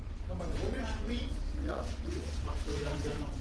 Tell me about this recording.
in a specialised cheese selling shop around midday, soundmap nrw: social ambiences/ listen to the people in & outdoor topographic field recordings